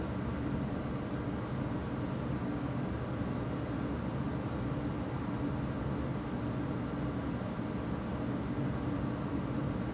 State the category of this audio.
Soundscapes > Indoors